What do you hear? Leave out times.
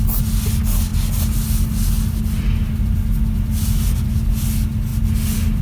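Pencil scratching across sketchbook paper in many short, quick strokes as lines are drawn, over a steady low hum.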